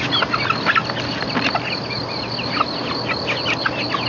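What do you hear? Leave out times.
Young chickens peeping as they feed, many short high falling chirps overlapping without a break.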